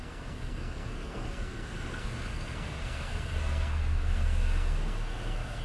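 Low rumble of road traffic, swelling for a second or two about three and a half seconds in as a vehicle passes.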